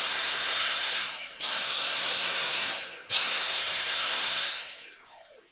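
Dyson V8 Animal+ cordless vacuum's motor switched on with the trigger and run on its two power settings. It whines up sharply and runs for about a second at a high pitch, runs for about a second and a half at a lower pitch, then runs again at the high pitch. After each run the whine falls as the motor spins down; the last spin-down is longer and drawn out near the end.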